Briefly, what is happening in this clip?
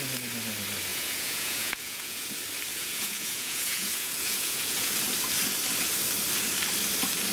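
Whole squid frying in butter in a steel frying pan over a camp gas stove.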